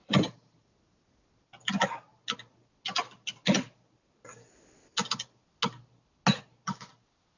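Computer keyboard typing: separate key clicks in short, irregular runs as shell commands are typed.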